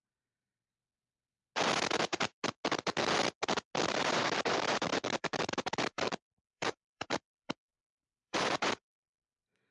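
Loud, harsh static-like noise from a participant's audio feed on a video call. It cuts in abruptly about one and a half seconds in, runs with brief dropouts, then comes back in short bursts, the last just past nine seconds: an audio fault on the call.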